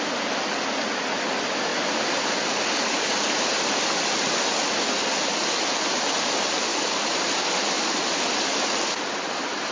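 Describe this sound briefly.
Floodwater from a burst pipe rushing and splashing over pavement and curbs.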